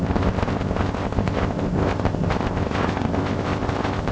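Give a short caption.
Steady wind rushing and buffeting over the microphone of a moving motorcycle, with the vehicle's running and road noise low beneath it.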